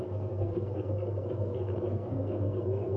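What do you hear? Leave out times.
Steady low hum with faint wavering tones above it, at an even level and with no clear clicks.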